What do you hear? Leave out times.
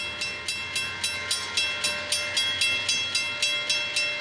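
Amtrak passenger train passing close by: steady rumble and rail noise from the locomotive and cars.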